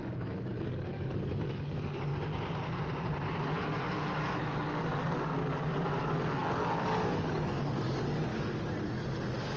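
A field of dirt-track stock cars running laps, their engines droning steadily together. The sound grows louder near the end.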